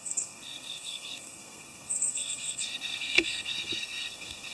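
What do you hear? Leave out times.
Small songbirds calling in the treetops: high, thin calls in short falling runs, repeated several times, over softer twittering.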